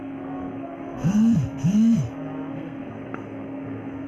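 Whiteboard marker squeaking twice against the board during writing strokes, each squeak under half a second with its pitch rising and then falling.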